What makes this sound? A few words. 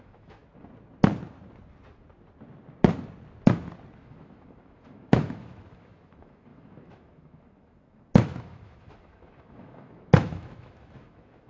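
fireworks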